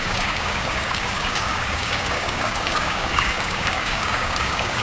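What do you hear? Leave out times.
Tiered cast-iron Coalbrookdale park fountain: water splashing and falling into its basins in a steady rush, flecked with small splashes.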